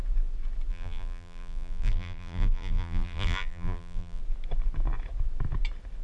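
Wind rumbling on a hand-held GoPro's microphone during a ride, with scattered sharp knocks and taps on the camera, two louder ones about two and three and a half seconds in.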